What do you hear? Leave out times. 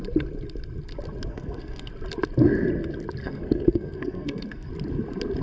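Muffled underwater sound from a submerged camera: uneven water rumbling and sloshing.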